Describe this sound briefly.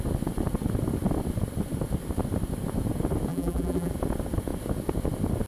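Steady noise of a car driving on a wet road, picked up inside the car by the dash cam.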